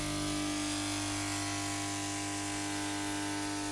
A strange machine recorded at different positions in beerserk brewery
bassy, beerserk, brewery, industrial, machine, roar